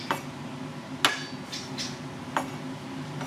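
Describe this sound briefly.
A steel cleaver striking garlic cloves on a plastic cutting board, crushing and chopping them.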